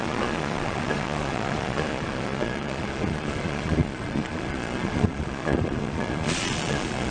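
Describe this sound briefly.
Trenitalia Frecciarossa ETR 500 high-speed train rolling past at low speed, its wheels clicking over rail joints and points.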